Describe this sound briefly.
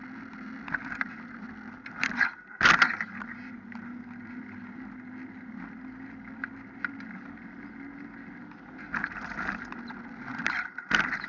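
Knobby mountain-bike tyre humming on asphalt as the bike rolls downhill, picked up by a handlebar-mounted camera.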